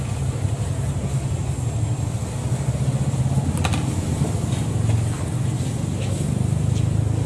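A steady low mechanical hum, with a sharp click about three and a half seconds in.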